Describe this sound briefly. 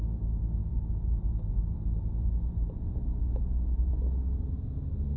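Car engine and road rumble heard from inside the cabin, a steady low drone.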